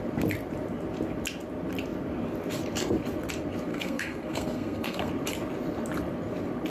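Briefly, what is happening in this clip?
Close-up eating sounds: a person chewing and biting food with wet, squishy mouth noises and many small clicks and smacks. Now and then chopsticks tap on plastic food trays.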